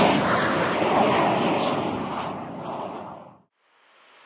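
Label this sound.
ocean surf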